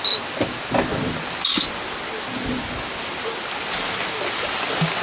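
Insects chirring steadily at a high pitch in the reedlands, with one short sharp click about two seconds in.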